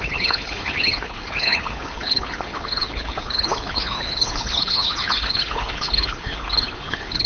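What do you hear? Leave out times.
Wild birds calling.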